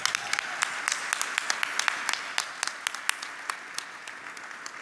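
Audience applauding, with sharp single claps standing out at about four a second over the crowd's clapping. The applause thins out and fades through the second half.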